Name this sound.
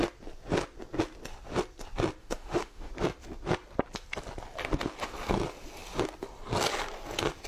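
ice chewing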